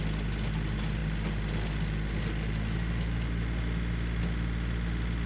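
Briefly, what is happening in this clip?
Yanmar compact tractor's diesel engine running steadily under load, driving a rear PTO mower that chops into woody brush.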